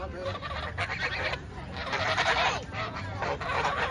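White domestic geese honking in agitation, with repeated honks and a loud run of honks about two seconds in.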